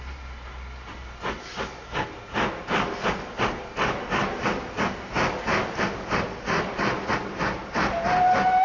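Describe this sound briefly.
Steam locomotive working toward the listener.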